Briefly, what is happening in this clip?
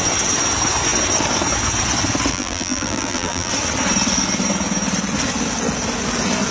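Helicopter running close by: a steady, heavy rotor and engine noise.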